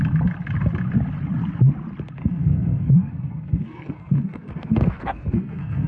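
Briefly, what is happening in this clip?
Muffled water sound from a camera held at and below the sea surface while snorkelling: a low churning rumble with irregular bubbling and splashing clicks.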